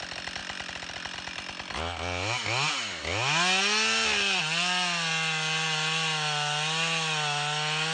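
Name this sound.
chainsaw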